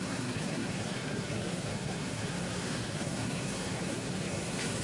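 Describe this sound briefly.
A few light clicks.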